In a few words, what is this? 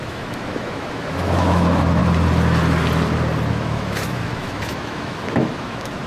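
street traffic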